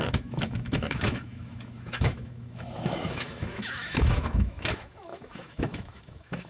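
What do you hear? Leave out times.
Aluminium storm door clattering and thudding as it is opened and let fall shut.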